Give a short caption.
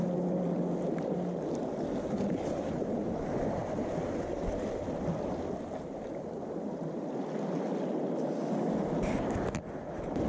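Sea surf washing steadily against breakwater rocks, with wind rumbling on the microphone.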